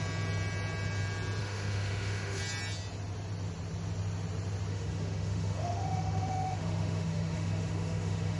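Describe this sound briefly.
Masterwood Project 416L CNC machining center running with a steady low hum.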